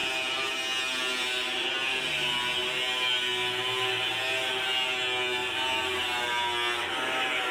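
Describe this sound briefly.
Handheld angle grinder with a cut-off disc cutting through galvanized sheet steel: a loud, continuous grinding hiss over the motor's whine, which wavers in pitch as the disc bites into the metal.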